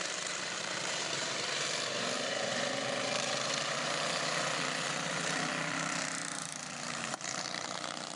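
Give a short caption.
Several racing lawn tractor engines running hard together as the pack laps a dirt track.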